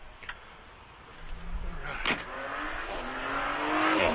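A Ford Bronco Sport's liftgate slammed shut about halfway through, a single loud thud. Then a vehicle engine accelerates, its pitch rising, dropping once as it shifts gear, and rising again.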